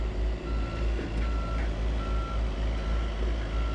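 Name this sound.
backup alarm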